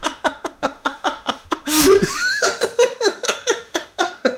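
A man laughing hard in quick, rhythmic bursts of about five or six a second. About two seconds in there is a sudden loud burst of breath, then the laughter carries on and tails off near the end.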